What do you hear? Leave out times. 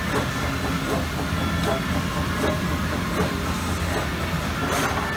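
Amada Pega 345 CNC turret punch standing powered up but not punching.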